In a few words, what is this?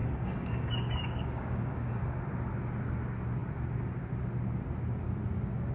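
bird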